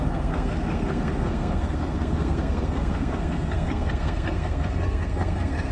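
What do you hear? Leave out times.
Diesel trains running through a station: a steady low diesel engine drone.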